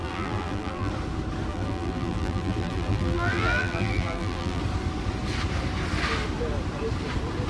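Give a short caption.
Steady low rumble of background noise under faint distant voices.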